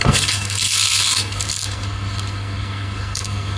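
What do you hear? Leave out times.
Hard plastic parts of a toy vending-machine candy dispenser being handled.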